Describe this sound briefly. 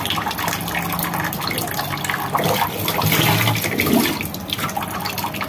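Water running steadily from a kitchen tap, splashing and trickling as vegetables are washed.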